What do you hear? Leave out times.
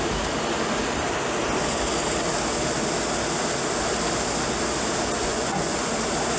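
Heavy rain pouring down, a steady, even hiss.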